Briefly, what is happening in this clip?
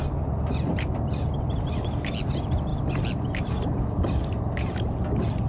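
Wind rumbling on the microphone and water lapping against a plastic kayak hull, with many irregular small clicks and clusters of short high squeaks.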